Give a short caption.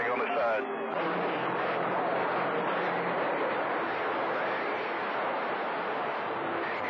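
CB radio receiving skip on channel 28.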